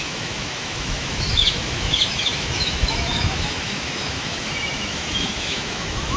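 Outdoor ambience: a steady low rumble and hiss with scattered short, high bird chirps, bunched around the middle.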